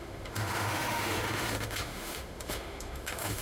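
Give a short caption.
Snap-off utility knife scraping and slitting along the edge of a parcel wrapped in plastic stretch film and packing tape.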